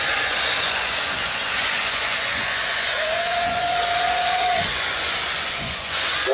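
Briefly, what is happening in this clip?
Steam locomotive 3526, a NSW 35 class 4-6-0, hissing steam steadily as it drifts slowly into the platform.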